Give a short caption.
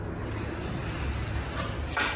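Metal putty knives scraping wet plaster filler: a few short scrapes as filler is taken off one knife with the other and spread on the wall.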